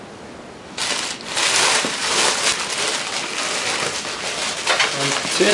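A plastic bag rustling and crinkling as it is handled and pulled open around a boxed power supply. It starts about a second in, after a single click, and goes on loud and crackly.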